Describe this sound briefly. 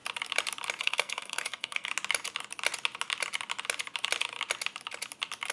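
Typing on a stock Drop CTRL High-Profile aluminium mechanical keyboard with lubed Momoka Frog linear switches and its original stabilizers, unmodded apart from the lube.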